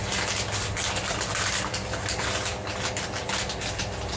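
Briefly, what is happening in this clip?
Hands working at a metal equipment rack, fitting square cage nuts into the rails.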